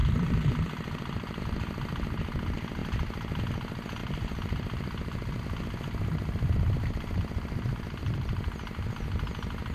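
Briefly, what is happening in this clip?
Homemade mini tractor's engine running with a rapid, even chugging beat while it pulls a hay drag.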